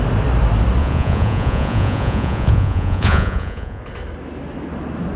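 A steady rumbling noise, then a single sharp knock about three seconds in, after which it goes quieter.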